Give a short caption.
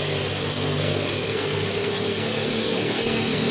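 Steady rain falling on a wet road.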